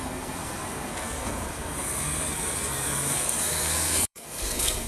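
Steady road traffic noise from cars on a wide multilane city road, briefly cutting out about four seconds in before resuming.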